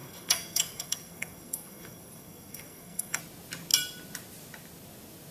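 Scattered light metallic clicks and taps from stainless steel pump fittings being handled and fitted by hand. The loudest clink, about three and a half seconds in, rings briefly. The clicks thin out toward the end over a faint steady low hum.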